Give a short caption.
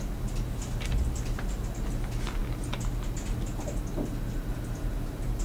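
Computer keyboard typing: scattered, irregular light key clicks over a steady low electrical hum.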